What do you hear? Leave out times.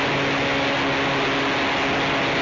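Electric motor and propeller of an Easy Pigeon model plane, heard from on board, running at steady full throttle with a constant hum under a loud rush of propeller wash and air.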